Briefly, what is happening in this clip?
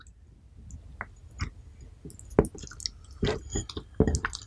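Hands squeezing and kneading sticky clear slime mixed with sea-buckthorn berries: irregular wet squelches and sharp sticky pops and clicks as the slime is pressed and pulled apart.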